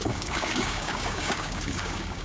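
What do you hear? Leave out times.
Large chinook salmon thrashing and splashing at the surface beside the boat as it is brought to the net, with rapid ratcheting clicks from the fishing reel's drag.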